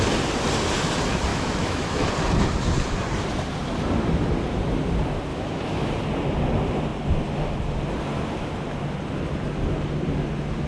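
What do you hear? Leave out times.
Sea water washing and splashing in swells, with wind buffeting the microphone.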